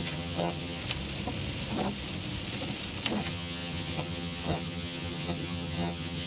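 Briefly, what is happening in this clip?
Rain falling on a car's windshield and roof, heard from inside the cabin: irregular drop taps over a steady hiss and a constant low rumble.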